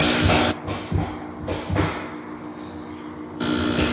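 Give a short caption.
Steady electrical hum with hiss from an old television's speaker playing a recording.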